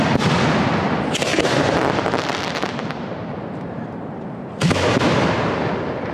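Professional 1.3G display firework shells bursting overhead: a loud bang at the start, then a dense spell of crackling, and a second loud bang about four and a half seconds in, each fading away.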